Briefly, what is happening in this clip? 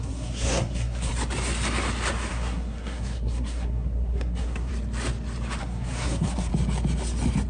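Angled paintbrush rubbing paint onto a ridged textured wall, a scratchy swishing of the bristles.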